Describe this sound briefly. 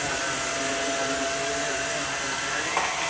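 Samsung Jet VS70 cordless stick vacuum running steadily with its brush roll going through a high pile rug, the motor's pitch shifting a little as it is pushed and pulled over the pile.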